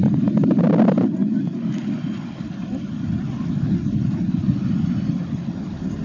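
Outdoor city ambience: road traffic making a steady low rumble, with a brief louder swell about half a second in and a few short knocks.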